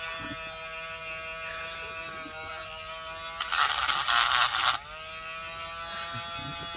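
Handheld electric gel-nail drill running with a steady whine, spinning up just after the start. About three and a half seconds in, its bit grinds against the edge of a cured resin piece for just over a second with a loud, hissy rasp, and the whine dips and climbs back as the bit comes off.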